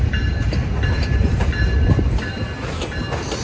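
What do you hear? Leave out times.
Loaded freight cars of a CSX freight train rolling past close by: a steady rumble of steel wheels on rail with repeated clicks over the rail joints.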